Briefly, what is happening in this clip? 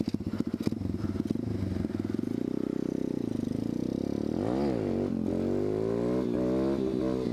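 125cc dirt bike engine under way, revving up and dropping back as it shifts through the gears several times.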